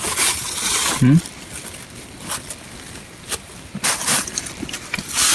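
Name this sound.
rustling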